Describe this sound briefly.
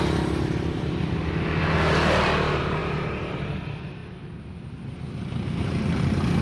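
Motor traffic passing close by on a road.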